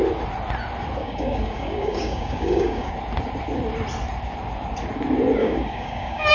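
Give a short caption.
Little corellas calling from overhead wires.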